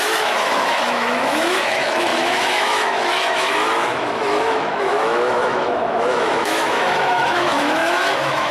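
Two Ford Mustang drift cars sliding in tandem, their engines revving up and down over a steady hiss of tyre squeal.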